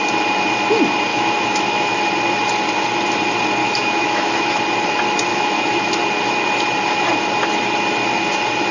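A steady machine hum with a thin, constant whine runs throughout. Light clicks come now and then, a few seconds apart, from a knife slicing sushi rolls on a bamboo cutting board.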